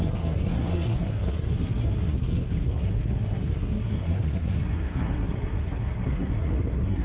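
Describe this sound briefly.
Steady vehicle running noise.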